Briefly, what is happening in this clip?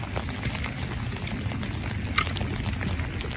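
A garden rake scraping and dragging through loose soil.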